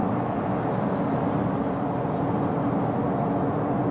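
Steady road noise inside the cabin of an ORA Funky Cat electric hatchback cruising at motorway speed, a low, even rush with no engine note.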